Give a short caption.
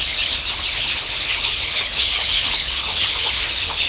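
Many small birds chirping and twittering at once in a dense, unbroken chorus, over a steady low rumble.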